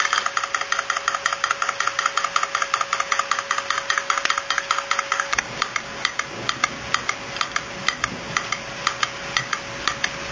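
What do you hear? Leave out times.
Homemade laminar-flow thermoacoustic engine built from hard-drive parts running.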